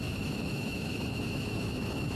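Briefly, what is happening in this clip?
F-15 Eagle fighter's twin Pratt & Whitney F100 turbofans running at taxi power: a steady jet noise with a constant high-pitched whine.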